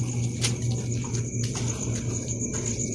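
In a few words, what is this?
cricket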